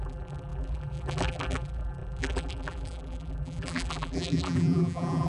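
Footsteps crunching and clicking on debris and broken glass strewn over the floor, in three short clusters of sharp clicks. Near the end a brief low voice sound, a mutter or hum, is the loudest thing.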